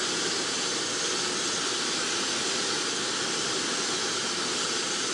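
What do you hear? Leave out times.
Homemade turbojet engine, built around a turbocharger, running at a steady speed: a constant loud rushing roar with a faint high whine on top, with no change in pitch or level.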